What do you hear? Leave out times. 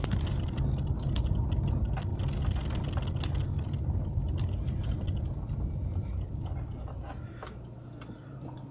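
Car driving over cobblestones, heard from inside the cabin: a low engine and tyre rumble with many small rattles and clicks.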